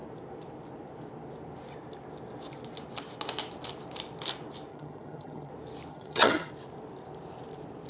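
Fillet knife cutting a walleye fillet free on a plastic cutting board: scattered small crunches and clicks, and one louder scrape about six seconds in.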